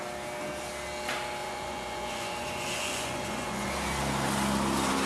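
Electric hair clippers buzzing steadily during a haircut, with a lower hum growing louder near the end.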